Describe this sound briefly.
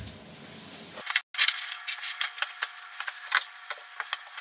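Bedding fabric rustling and swishing as a pillow is pulled from its case and a fitted sheet is stripped off a mattress.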